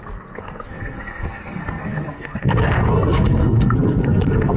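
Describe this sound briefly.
A scuba diver breathing through a regulator, heard underwater.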